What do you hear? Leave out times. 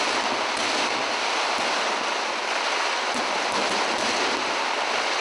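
Fireworks display: a dense, continuous crackle and rumble of many firecrackers and shell bursts, with sharp cracks scattered throughout.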